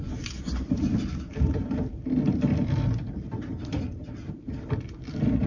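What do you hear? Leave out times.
Cloth rubbing and brushing against the phone's microphone as it is handled.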